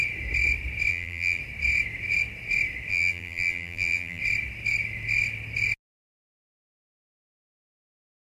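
A cricket chirping in an even rhythm, a little over two high-pitched chirps a second. It cuts off suddenly about five and a half seconds in.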